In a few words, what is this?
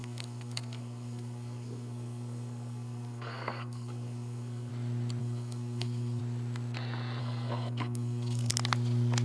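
lamp ballast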